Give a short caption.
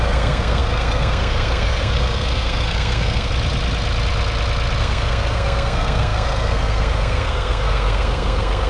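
Ford 4600's 3.3-litre three-cylinder diesel engine running steadily under load, pulling a two-furrow mounted plough through the soil.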